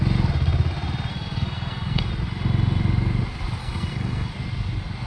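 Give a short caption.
Road traffic with motorcycles passing close by: engines running in a loud low rumble that swells and eases as the vehicles go past.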